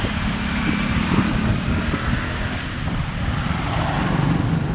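Street traffic noise: motorbike and car engines running and passing, a steady low rumble without a break.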